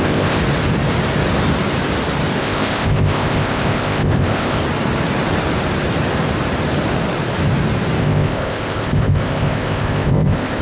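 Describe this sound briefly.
Thunderstorm.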